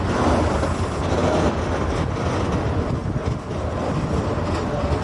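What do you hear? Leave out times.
Freight train of loaded open wagons hauled by a PKP Cargo ET22 electric locomotive, rumbling and clattering steadily over the rails.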